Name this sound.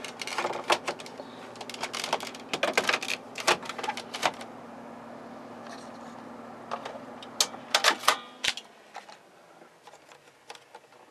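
instrument cluster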